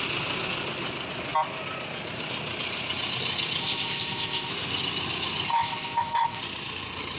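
Tow truck running as it tows a wrecked car, with a vehicle horn tooting: one short toot about one and a half seconds in, then three quick toots about five and a half seconds in.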